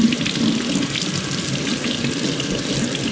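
Kitchen faucet running into a stainless steel sink, its stream splashing over a trout being rinsed by hand: a steady rush of water with small irregular spatters.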